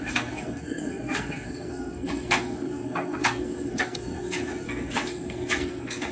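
Steady low hum of an aquarium pump, with irregular sharp clicks and ticks about once or twice a second.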